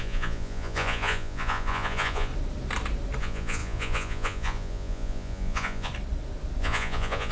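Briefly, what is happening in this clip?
Typing on a computer keyboard: runs of quick key clicks broken by short pauses, over a low steady hum.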